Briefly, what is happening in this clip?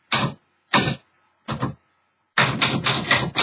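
1960s Smith Corona Skyriter manual portable typewriter being typed on.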